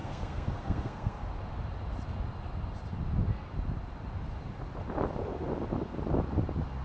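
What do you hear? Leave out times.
City street traffic mixed with wind rumbling on the microphone.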